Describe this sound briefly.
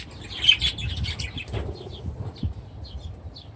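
Flock of budgerigars chirping and chattering.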